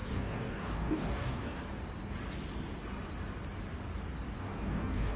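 Minipex apex locator giving a continuous high-pitched alert tone, the signal that the file tip has passed the apex (the 'OVER' reading). The tone cuts off suddenly near the end as the file is drawn back.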